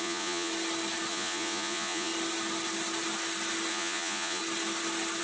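Sandblast cabinet running: a steady hiss of abrasive blasting from the nozzle as it strips paint off the pressed-steel toy truck cab, with a steady hum underneath.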